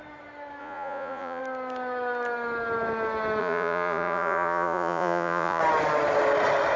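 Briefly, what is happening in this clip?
Fire truck's mechanical siren winding down in a long falling tone.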